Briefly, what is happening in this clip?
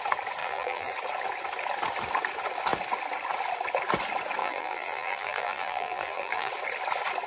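Small forest stream trickling steadily over rocks, with a few faint clicks scattered through it.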